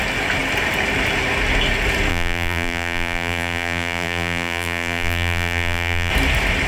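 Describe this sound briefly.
Steady rain falling, an even hiss with scattered faint drop ticks.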